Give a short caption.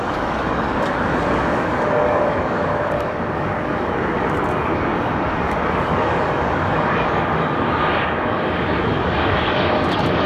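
Jet airliners passing low on final approach.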